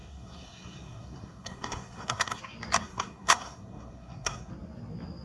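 About ten short, sharp clicks and taps in an irregular run, from about one and a half to four and a half seconds in, as a baby macaque feeds at a small drink carton held in a person's hand.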